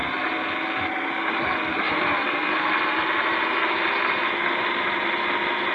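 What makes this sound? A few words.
electric dirt bike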